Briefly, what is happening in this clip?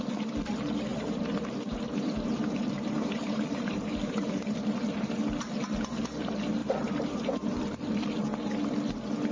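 Pork knuckle deep-frying in a wok of hot oil: a steady, dense sizzle with scattered crackles and pops. A steady hum runs underneath.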